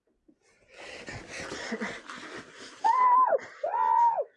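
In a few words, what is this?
voice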